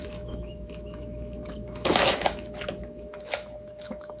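A person chewing seasoned popcorn: soft, scattered crunches, with one brief louder crunchy noise about two seconds in.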